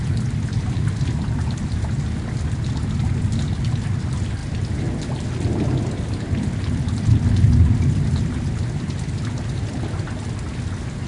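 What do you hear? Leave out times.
Steady rain falling through a thunderstorm, with thunder rumbling several times.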